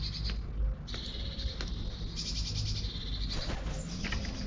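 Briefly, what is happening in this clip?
Birds calling in several bursts of rapid, high-pitched chirping.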